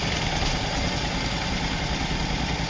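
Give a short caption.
Quad bike engines idling, a quiet steady low hum.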